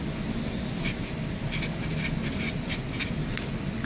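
Felt-tip marker writing on paper: a scatter of faint short strokes over a low, steady room hum.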